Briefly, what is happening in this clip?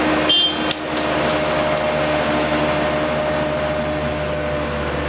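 Engine of a large crane truck running steadily, a constant mechanical drone with a slight pitch wobble.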